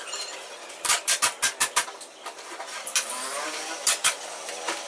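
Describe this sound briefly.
Black adhesive tape being pulled off its roll in short crackling rips and pressed down onto wooden boards, in several bursts of rapid clicks with quieter rubbing between.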